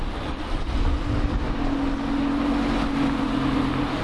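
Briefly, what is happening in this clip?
Lamborghini Huracán's V10 pulling away through city traffic.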